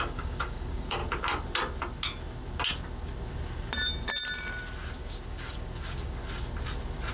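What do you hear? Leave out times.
Hand tools working the bolts that hold the front sway bar bracket to an SUV's frame: irregular metallic clicks and clinks throughout.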